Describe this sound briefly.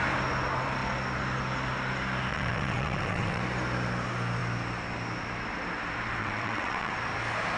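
Road traffic on a city street, with cars passing one after another, each swelling up and fading away.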